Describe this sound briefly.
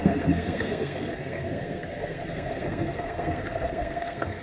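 Scuba diving underwater: regulator breathing.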